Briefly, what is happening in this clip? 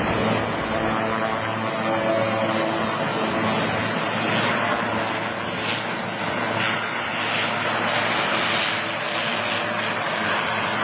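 Helicopter rotor and engine running steadily overhead.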